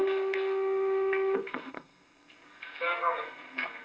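A steady tone held at one pitch for about a second and a half, then cut off abruptly.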